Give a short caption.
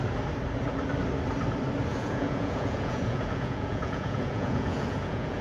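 Container freight train rolling past, its wagon wheels clattering over the rails in a steady, unbroken run.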